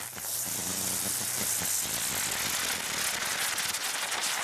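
Keller Brummkreisel ground spinner firework spinning on asphalt, giving a loud, steady hiss as it sprays sparks.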